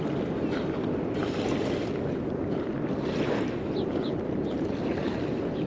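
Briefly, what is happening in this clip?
Steady wind noise on the microphone, with small waves lapping at a pebble shore.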